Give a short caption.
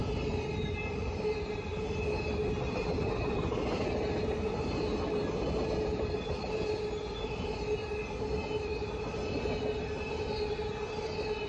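Empty covered grain hopper cars rolling past on the rails with a continuous rumble of wheels. A steady high-pitched wheel squeal rings over the rumble.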